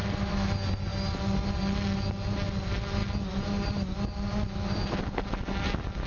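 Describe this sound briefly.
Quadcopter drone's electric motors and propellers whining, picked up close by the drone's own onboard camera. The whine rises and falls in pitch as the throttle changes.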